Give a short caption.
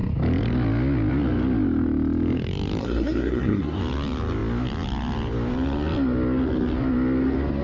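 A 2017 Honda CRF450R's single-cylinder four-stroke engine, heard close up from the bike as it is ridden hard on a motocross track: the pitch climbs and drops again and again as the throttle is opened and closed and gears are changed.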